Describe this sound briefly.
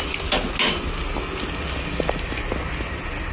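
Beaten eggs sizzling steadily as they fry in an oiled nonstick pan, with a few sharp clicks of chopsticks against the pan.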